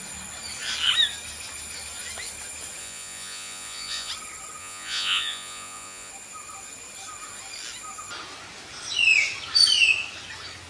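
Hill mynas calling: short, loud, sweeping whistled calls about one and five seconds in, and a louder pair of calls about nine to ten seconds in. A steady high-pitched whine runs underneath and stops about eight seconds in.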